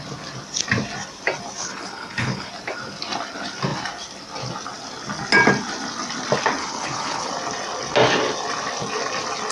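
Wooden spatula stirring chunks of stewing meat in a multicooker's metal inner pot: soft scrapes and small clicks, with two sharper knocks against the pot, the first about halfway through ringing briefly. A faint steady hiss of the cooking meat lies underneath.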